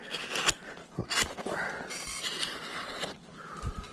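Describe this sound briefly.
A number 11 carving gouge worked by hand into a wood block, making a series of short scraping cuts with a few sharp clicks as the edge bites and chips of wood come free.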